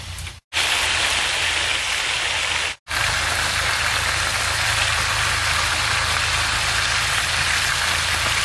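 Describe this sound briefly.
Beef tikka patties frying in oil on a large iron griddle, sizzling steadily over a steady low hum.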